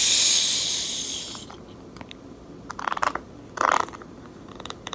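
Slime being pressed and poked with fingertips in a plastic tub, giving short crackly, popping squishes three times. A soft hiss, the loudest sound, fades away over the first second and a half.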